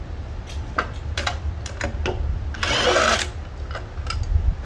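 Scattered clicks and knocks of hands working on the plastic recoil starter housing of a Briggs & Stratton mower engine. About three seconds in, a cordless drill runs briefly as a housing screw is backed out.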